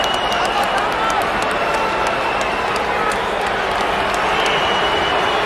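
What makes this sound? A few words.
crowd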